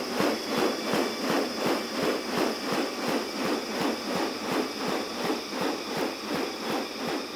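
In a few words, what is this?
bird-of-paradise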